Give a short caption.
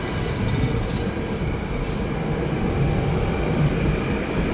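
ÖBB Cityjet electric multiple unit rolling past: a steady rumble of wheels on the rails.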